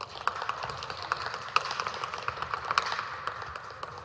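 Scattered clapping by a few people: a quick run of uneven claps that starts just after the beginning, builds, and dies away near the end.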